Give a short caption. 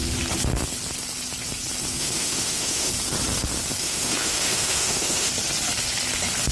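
Diced potato and carrot frying in refined oil in a steel kadai: a faint, steady sizzle, with a metal spatula scraping and clicking against the pan now and then.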